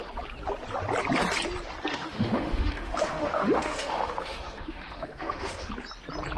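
Double-bladed kayak paddles dipping into calm water, with irregular splashes and drips from the blades between strokes.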